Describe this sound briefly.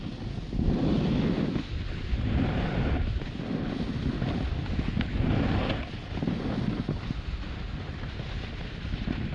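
Wind rushing over a GoPro action camera's microphone during a snowboard run, mixed with the board scraping and hissing over packed, chopped-up snow.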